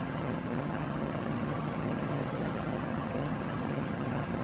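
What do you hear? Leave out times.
Steady cabin hum inside a JR Central N700A Shinkansen standing at a station platform.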